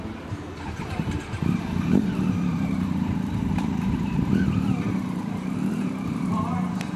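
Custom trike's engine running through its open exhausts, revving and growing louder about two seconds in.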